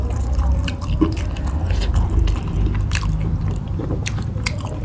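Close-up eating sounds: scattered small wet clicks and smacks of two people chewing and picking at food with their fingers, over a low steady hum.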